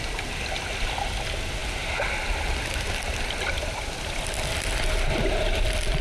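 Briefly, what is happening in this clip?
Sea water heard underwater.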